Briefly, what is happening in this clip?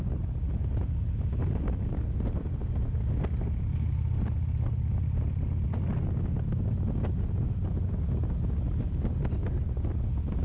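Wind buffeting the microphone over the steady low road rumble of a car driving, with scattered light ticks.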